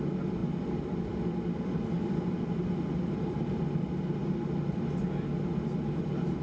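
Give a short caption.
Cabin noise of a Boeing 737-800 taxiing, heard inside the cabin near the rear: its CFM56-7B engines running at low taxi thrust, a steady drone with a low hum.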